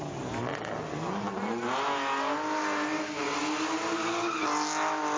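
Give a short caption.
A car doing donuts: tyres screeching as they spin and slide on asphalt, under a high-revving engine whose pitch swings up and down.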